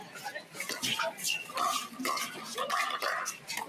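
Pickleball paddles striking the plastic ball in a quick exchange at the net: a rapid, irregular run of sharp pops, more than a dozen in four seconds.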